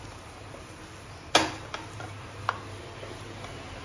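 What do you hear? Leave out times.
Steel potato masher pressing through a soft beetroot and potato mash and knocking against a nonstick frying pan: a few sharp clicks over a low steady hum.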